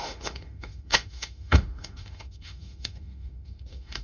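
Hands handling a small piece of blue painter's tape on cardboard: a short papery rustle, then two sharp clicks about a second and nearly two seconds in, and light ticks as the tape is pressed down over the end of the strip.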